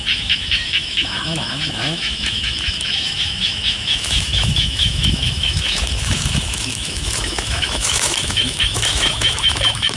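Night insects chirping in a steady, high, rapidly pulsing chorus over low rumbling handling noise, with a few sharp clicks about seven and a half seconds in.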